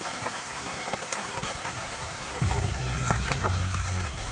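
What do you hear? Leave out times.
Teriyaki-glazed chicken sizzling in a frying pan.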